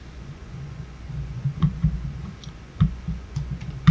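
A few faint, scattered clicks from a computer mouse and keyboard keys, two close together near the end.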